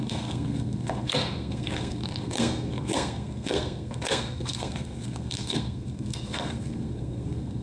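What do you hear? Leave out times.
Green ICEE slime made with instant snow being pressed and stretched by hand, its air pockets popping with sharp clicks.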